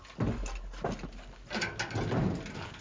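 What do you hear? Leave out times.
Metal milk churns being lifted and set down, clanking and knocking several times at uneven intervals.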